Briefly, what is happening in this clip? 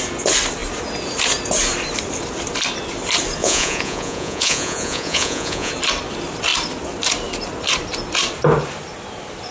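Cake-doughnut dough being worked in a stainless steel bowl.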